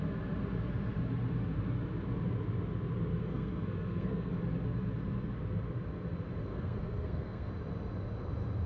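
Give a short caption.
Calgary C-Train light rail train pulling out of the station close by, with a steady low running hum and a faint rising whine as it gathers speed.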